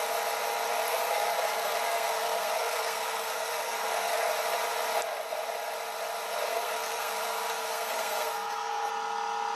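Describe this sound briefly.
TV-16 lathe running steadily with a whine from its drive, while a cutter turns a steel blank.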